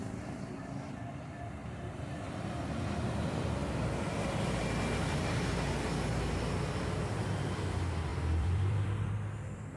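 Articulated city bus passing close by, its engine and tyre noise swelling over a few seconds, with a low engine drone near the end before fading, over steady street traffic.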